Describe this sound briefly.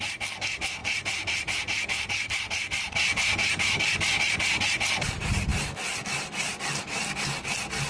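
Steel sword blade being sanded by hand with a roll of sandpaper.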